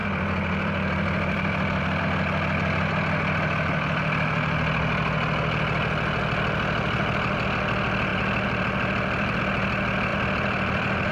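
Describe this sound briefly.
Freightliner M2 106 dump truck's Cummins diesel engine idling steadily.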